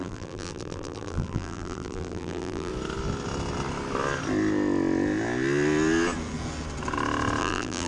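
50cc geared off-road moped engine being ridden, revving up and dropping back several times, its pitch rising and falling in long sweeps.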